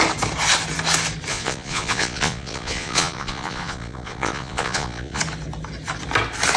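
Paper banknotes being handled: bills slid out of a plastic sleeve in a cash binder and shuffled, giving irregular crisp rustles and light clicks, over a faint steady hum.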